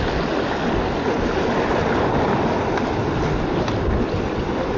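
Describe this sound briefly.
Steady wash of ocean surf against a rocky shore, with wind buffeting the microphone.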